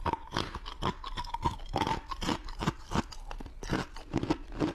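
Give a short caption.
Close-miked biting and chewing of hard white ice.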